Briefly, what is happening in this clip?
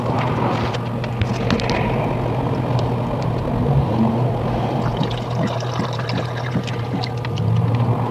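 Eating sounds of fried chicken and rice eaten by hand: scattered small clicks and crackles of chewing and handling food.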